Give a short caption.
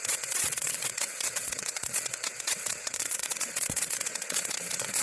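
Boomer Fireworks Whistling Color Cuckoo ground fountain burning, a dense steady crackle and hiss of sparks; the whistle it is named for never sounds.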